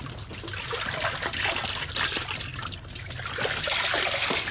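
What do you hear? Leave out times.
Water trickling and splashing as laundry is rinsed and wrung out by hand over a flowing irrigation watercourse, swelling and fading irregularly with a few sharp splashes.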